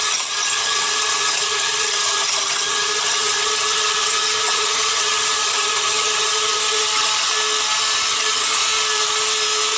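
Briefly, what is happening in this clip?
Silver Crest electric spice grinder running at very high speed while grinding chunks of marble stone. The motor gives a steady whine, with scattered rattling clicks from the stone pieces inside.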